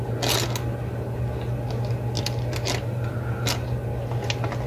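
Scattered light clicks and taps of makeup brushes being handled while one is picked out, over a steady low hum.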